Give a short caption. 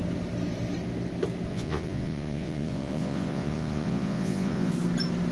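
A steady low machine hum fills a small room.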